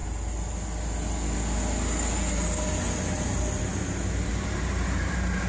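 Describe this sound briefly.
Loaded trucks driving past on an uphill road.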